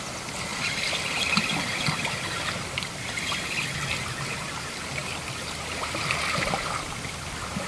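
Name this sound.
sea water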